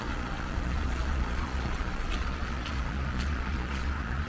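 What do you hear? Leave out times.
City street traffic.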